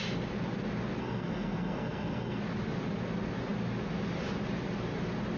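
A steady low background hum, like a fan, with two sharp clicks about a fifth of a second apart just after the start.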